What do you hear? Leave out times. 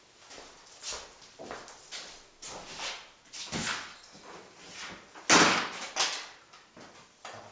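Hard-shell rifle cases being moved and set down out of view.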